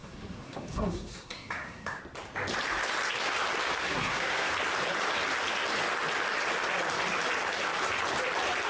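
A roomful of people applauding, breaking out about two and a half seconds in and holding steady. A few short knocks come before it.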